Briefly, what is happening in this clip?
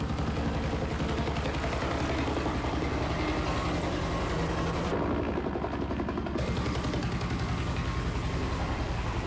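Military helicopter flying close by: a steady, rapid beat of the rotor blades over the engine noise.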